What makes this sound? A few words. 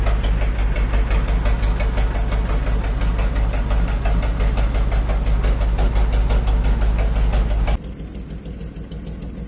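truck engine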